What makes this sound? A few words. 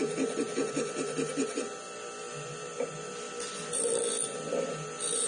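bench grinder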